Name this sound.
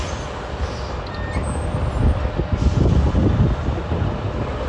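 fire engine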